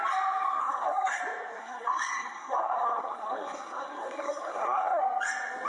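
A small dog barking and yipping repeatedly, in short excited calls during an agility run.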